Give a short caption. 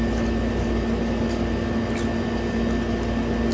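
Steady mechanical hum of a room appliance under quiet eating sounds: hands peeling shrimp and crab shells, with a few sharp little clicks.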